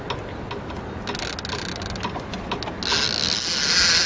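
Fishing reel clicking in irregular sharp ticks, with a large sturgeon on the line. About three seconds in, a loud steady rushing hiss comes in over it.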